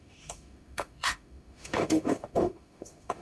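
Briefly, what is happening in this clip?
Scattered light clicks, taps and rustles of small plastic toy parts and a clear plastic package being handled, as toy dart pieces are twisted together.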